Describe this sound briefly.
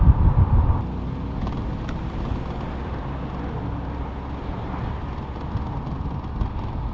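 Mercedes G-Class SUV driving on an asphalt road.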